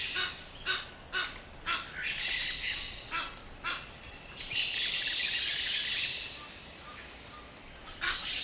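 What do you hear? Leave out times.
Outdoor nature soundscape: a steady high-pitched insect drone.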